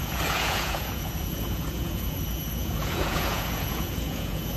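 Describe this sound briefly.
Seaside ambience: wind rumbling on the microphone and small waves lapping at the rocks.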